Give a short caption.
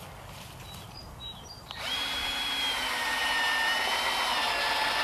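Cordless drill driving a screw up through the wooden stand into the bottom of a beehive box.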